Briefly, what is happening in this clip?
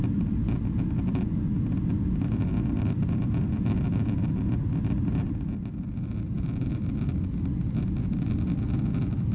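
Airliner cabin noise in flight: a steady low rumble of jet engines and airflow heard from a window seat.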